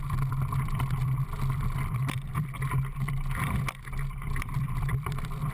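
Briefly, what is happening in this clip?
Mountain bike rolling fast down a gravel forest trail, heard from a camera mounted on the bike: a steady rumble of tyres on loose gravel with wind on the microphone and frequent small knocks and rattles.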